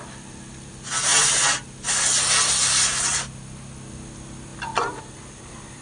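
Aerosol electrical contact cleaner sprayed through its straw in two hissing bursts, a short one and then a longer one of about a second and a half, blasting dirt off a hydraulic hose fitting. A light click follows near the end.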